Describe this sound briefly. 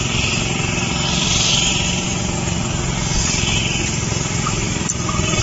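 Steady low outdoor rumble.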